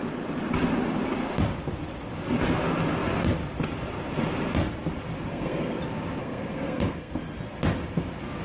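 Japanese aerial firework shells bursting in a rapid barrage: five sharp booms at irregular intervals of about one to two seconds, with a couple of fainter bangs between them, over a steady background noise.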